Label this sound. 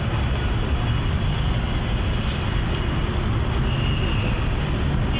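street traffic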